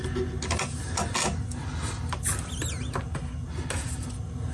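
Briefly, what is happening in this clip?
Scattered light clicks and knocks as a steel jack handle is fitted to the release valve of a 20-ton hydraulic bottle jack to let the pressure off, over a steady low hum.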